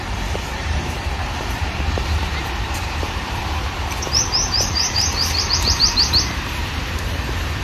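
A bird calls with a quick run of about a dozen short, high notes, starting a little past halfway through and lasting about two seconds, over a steady low background rumble.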